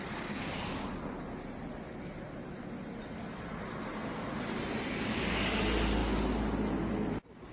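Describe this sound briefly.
Road traffic going past.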